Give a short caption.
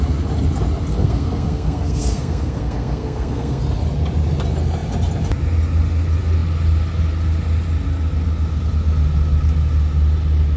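Heavy diesel engine of earthmoving machinery running steadily with a deep rumble.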